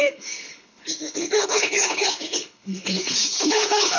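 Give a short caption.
A baby laughing hard in repeated fits of belly laughs and giggles, with short pauses between them.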